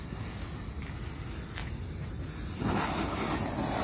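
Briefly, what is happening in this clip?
World Class Fire Ball mini fountain firework spraying sparks.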